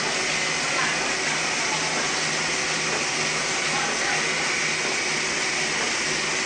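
Heidelberg MOZP offset printing press running at a steady speed: a continuous, even mechanical noise with a steady hum under it.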